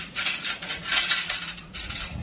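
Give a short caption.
Flat steel recoil-starter spring of a Yamaha 40 hp outboard motor being coiled by hand into its metal starter housing, with irregular metallic clinks and scrapes as the coils slide against each other and the housing.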